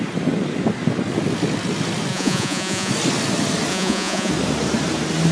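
Wind buffeting the microphone: a loud, steady rushing with a fluttering low rumble, easing off just before the end.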